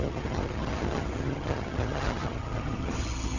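A steady rush of wind over the microphone at road speed, with the low drone of a Yamaha XT1200Z Super Ténéré's parallel-twin engine running beneath it while the bike cruises.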